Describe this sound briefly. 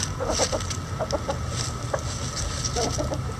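Bantam chickens, a lavender Old English Game rooster and a Mille Fleur d'Uccle hen, clucking softly a few times, with scattered light clicks as they peck.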